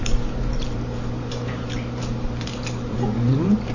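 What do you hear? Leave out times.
Close-miked chewing of soft Hot Pocket pastry: wet mouth clicks and squishes scattered throughout, over a steady low hum.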